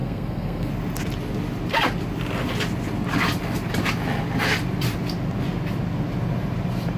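A steady low hum, with scattered clicks and knocks from footsteps and handling. The loudest knock comes a little over one and a half seconds in.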